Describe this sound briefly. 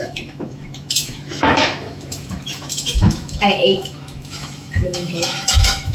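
Metal tongs and tableware clicking and clinking on plates and a wire rack.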